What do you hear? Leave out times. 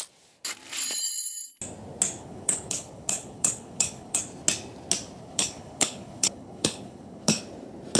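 Tent pegs being hammered into the ground with a peg hammer.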